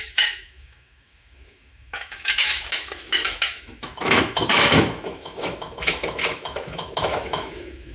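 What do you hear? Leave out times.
Metal clinks and knocks as a mower blade is fitted by hand onto its spindle under the mower deck.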